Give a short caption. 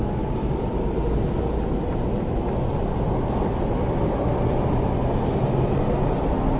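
MTR Tuen Ma Line C-train (metro EMU) pulling out of an underground station platform.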